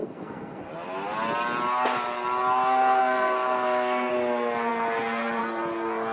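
Gasoline engine and propeller of a Hangar 9 Cap 232 80-inch RC aerobatic plane in flight: a droning tone that comes in about a second in, rising in pitch and loudness, then holding and sagging slightly in pitch before fading near the end.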